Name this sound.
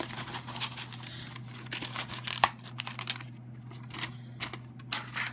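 paper wrapping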